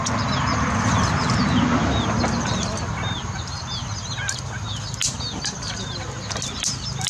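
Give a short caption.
Chickens clucking.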